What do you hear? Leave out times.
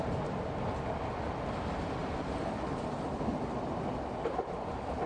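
A Class 317 electric multiple unit heard from inside the carriage, running with a steady rumble of wheels on rail.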